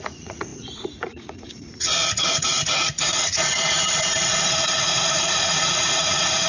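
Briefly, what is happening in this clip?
Compressed air hissing with a whistling tone, forced into a lawn mower's fuel tank to push water out through the carburettor bowl drain.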